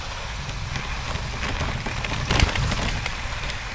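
Recumbent trike rolling along a snow-covered road: steady tyre noise through the snow over a low rumble, with scattered faint clicks and one sharp knock about two seconds in.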